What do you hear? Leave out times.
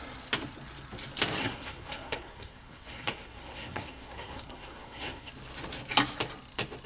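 Handling noise: irregular rustles, scrapes and light clicks of gloved hands pulling a float switch's thin low-voltage wires back through a hole in an air handler's sheet-metal cabinet.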